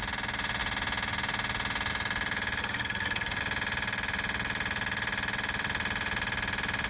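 Onan 8,000-watt quiet diesel generator's three-cylinder engine struggling through a slow cold start, a steady mechanical drone. The hard start is the sign that the glow plugs are not heating; the fault was traced to a blown fuse feeding them.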